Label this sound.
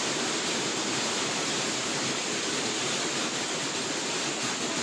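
hail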